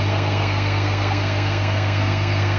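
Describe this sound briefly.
Hot air rework station's blower running steadily, a constant hiss of air over a steady hum, as the nozzle heats the LNB circuit board to desolder its oscillator.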